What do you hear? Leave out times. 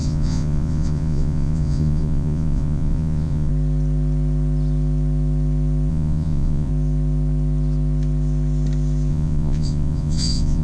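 Steady hum made of several low held tones, unchanging throughout, with a few brief hissing and clicking sounds on top.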